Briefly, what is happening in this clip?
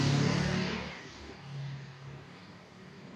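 A motor vehicle passing by on the road.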